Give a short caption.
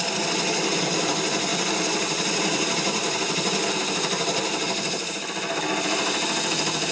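Bowl gouge cutting the inside of a dry, hard ash blank spinning on a Record Power Coronet Herald wood lathe at 800 rpm: a steady scraping hiss of the cut over the running lathe.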